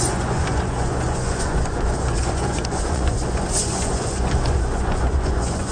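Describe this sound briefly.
Battle reenactment din: a steady low rumble of fighting men, with three short sharp noises breaking through at intervals.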